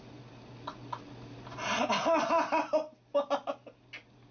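A man laughing uncontrollably. After a quiet start, a loud drawn-out laugh comes about two seconds in and breaks into a quick run of short bursts.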